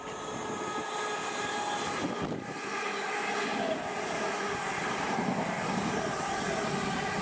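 Electric multiple unit running past close beside the platform: a loud, steady rush of wheels on rail with a steady whine over it.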